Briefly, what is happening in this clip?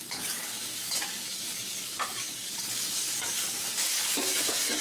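Vegetables sizzling in hot oil in a wok, with a metal wok spatula scraping and clicking against the pan as they are stirred.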